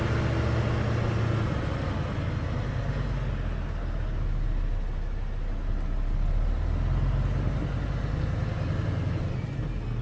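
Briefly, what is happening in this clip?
Isuzu 10-wheeler dump truck's diesel engine heard from inside the cab as the truck drives up a slope, a steady low drone whose note shifts a few times.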